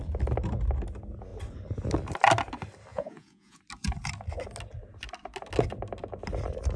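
Fluffy slime being squeezed through the nozzle of a plastic toy ice cream machine, giving a dense, irregular run of small clicks and crackles. A louder click comes about two seconds in, and the clicking briefly stops about a second later.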